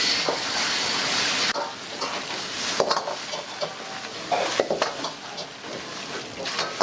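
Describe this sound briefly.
Food sizzling in a hot wok while a metal ladle stirs, scrapes and knocks against it in short, sharp strikes.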